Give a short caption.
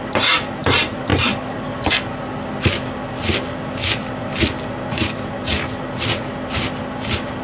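Large kitchen knife mincing greens on a plastic cutting board.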